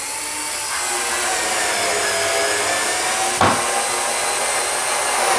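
RYOBI TEK4 4-volt cordless screwdriver running as it drives a wood screw into a single board with no pilot hole. Its whine falls slightly in pitch as the screw goes in, there is a sharp click about three and a half seconds in, and the motor stops near the end.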